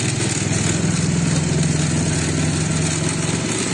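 Sugarcane juice crusher's engine running steadily with a low, even hum.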